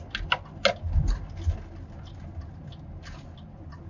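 Steady low road and engine rumble inside a moving Chevy Express van, with a quick run of sharp clicks and rattles in the first couple of seconds and scattered lighter ticks after.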